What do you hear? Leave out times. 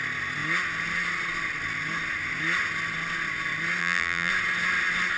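Arctic Cat Sno Pro snowmobile's two-stroke twin engine running low and steady.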